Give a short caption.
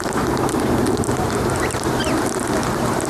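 Wild birds calling: many short high chirps and ticks throughout, with a few brief whistled notes that swoop up and down, over a steady background murmur.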